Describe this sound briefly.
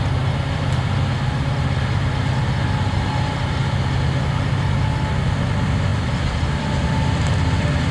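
Cars of a passing intermodal freight train rolling away and fading.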